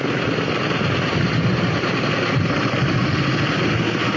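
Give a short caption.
Vintage motorcycle engines running steadily as the bikes ride past one after another.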